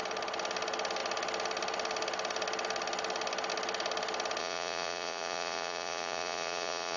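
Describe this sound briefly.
8mm film projector running: a steady mechanical whir with an even hum that does not change.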